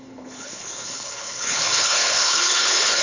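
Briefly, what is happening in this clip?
Cordless drill spinning a heat exchanger tube brush in an outdoor wood boiler.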